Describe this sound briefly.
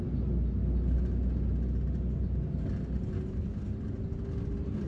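City bus running along the road, heard from inside the cabin: a steady low engine drone with road noise, its pitch drifting up and down as the bus changes speed.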